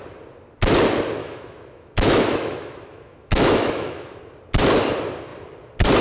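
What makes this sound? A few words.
rifle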